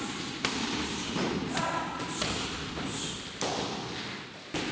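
Gloved strikes landing on Muay Thai pads: about five heavy smacking thumps, roughly a second apart.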